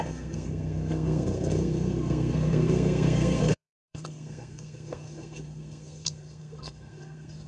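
A motor vehicle's engine running with a steady low hum, growing louder over about four seconds until it cuts off abruptly. After that a fainter steady hum carries on with scattered light clicks.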